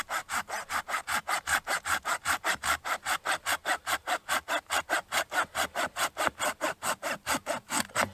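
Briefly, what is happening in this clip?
Folding pruning saw cutting wood with quick, even back-and-forth strokes, in two runs.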